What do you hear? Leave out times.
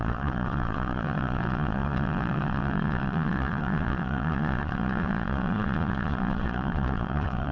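Yamaha dirt bike engine running hard along a trail, its pitch holding steady and dipping briefly now and then as the throttle eases, under a constant rush of noise.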